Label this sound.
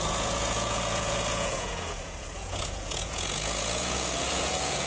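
tractor engine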